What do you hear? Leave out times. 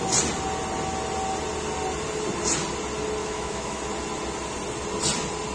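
Truck-mounted concrete pump running steadily while pumping concrete through its boom.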